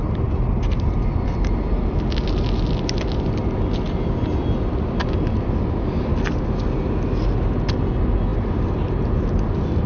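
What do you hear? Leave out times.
Wind buffeting the microphone in a steady low rumble, with a few light clicks and taps from handling the fishing rod and reel.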